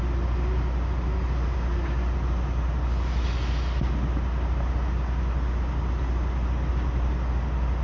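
Steady low rumble of idling diesel trucks. A brief hiss comes about three seconds in, followed by a single short, sharp knock.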